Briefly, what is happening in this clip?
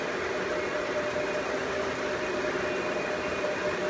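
Steady machine noise: an even hiss with a few constant humming tones.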